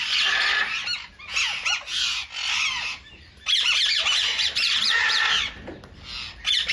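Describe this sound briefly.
Psittacula parakeets (ringneck, moustached, Alexandrine and Derbyan) squawking: harsh, shrill calls in rapid, overlapping runs, broken by a few short pauses.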